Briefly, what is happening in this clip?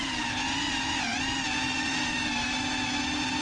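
A GEPRC CineLog35 cinewhoop drone's ducted propellers and brushless motors whining and buzzing in flight.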